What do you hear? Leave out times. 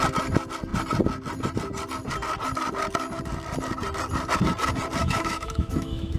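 Hacksaw blade cutting around a white PVC pipe in quick back-and-forth strokes, each stroke a rasping scrape.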